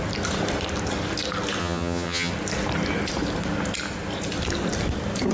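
Wet clicks and smacks of eating by hand: fingers mixing rice and curry on steel plates and mouths chewing, as many small irregular clicks over a low steady hum, with a louder knock about five seconds in.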